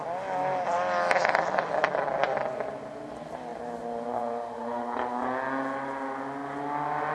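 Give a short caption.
Rally car engine revving hard through gear changes as the car drives the stage, its pitch dropping and climbing again several times.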